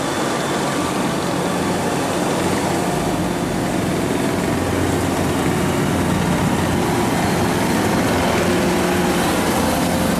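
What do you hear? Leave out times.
Engines of tracked farm machines running steadily as they drive past on the road: a red rubber-tracked crawler carrier.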